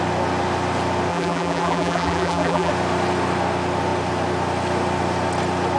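Bottom trawler's onboard machinery running with a steady hum of several fixed tones, unchanging in level.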